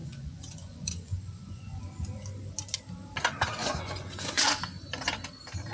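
Folding camp chair being handled and set up: rustling fabric and small clicks of its frame. The handling grows busier about three seconds in, with one loud sharp click about a second later, over a low steady rumble.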